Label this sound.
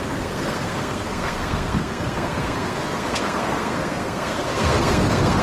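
ocean surf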